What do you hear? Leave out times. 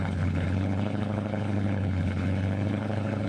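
Dodge Charger's V8 cold-starting.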